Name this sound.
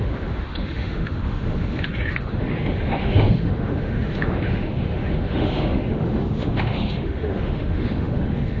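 canoe paddling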